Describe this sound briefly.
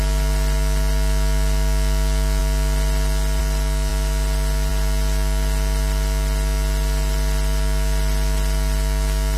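Steady low electrical mains hum with a stack of overtones, unchanging throughout and with no other sound over it.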